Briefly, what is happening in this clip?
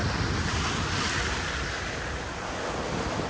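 Sea surf washing and breaking against the rocks of a jetty, with wind buffeting the microphone.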